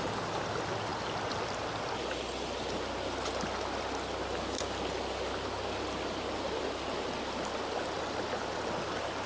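Creek water flowing over shallow riffles, a steady rushing. A single sharp click sounds a little past halfway through.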